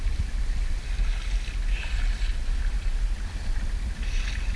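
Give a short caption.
Steady wind rumble on the microphone over the hiss of water rushing past a sailboat's bow as it moves under way, with a few faint short clicks.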